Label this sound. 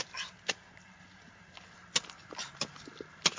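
shovel digging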